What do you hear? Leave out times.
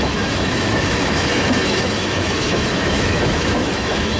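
Freight train of tank cars rolling past close by: a steady rumble and clatter of steel wheels on the rails, with brief high wheel squeals a few times.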